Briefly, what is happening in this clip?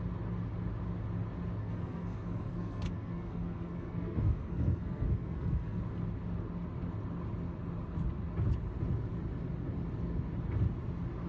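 Steady low rumble of a moving car's engine and tyres, heard inside the cabin.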